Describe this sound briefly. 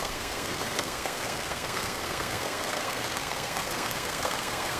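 A steady rain-sounds track.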